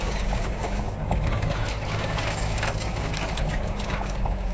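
Mitsubishi Pajero engine running steadily at low revs, heard inside the cabin, with frequent small rattles and knocks as the 4x4 crawls over a rough, rutted track.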